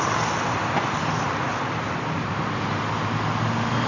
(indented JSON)
{
  "title": "Av Calle, Bogotá, Colombia - Main street in North Bogota",
  "date": "2021-05-18 18:00:00",
  "description": "Main street of North Bogotá, this place has a busy environment, it's a road where cars, motorcycles, buses and people who pass by. You can hear the engines, braking, whistling of each passing vehicle, you can also feel how they pass in different directions. Recorded at 6pm with a zoom h8 recorder with stereo microphone, xy technique.",
  "latitude": "4.70",
  "longitude": "-74.04",
  "altitude": "2555",
  "timezone": "America/Bogota"
}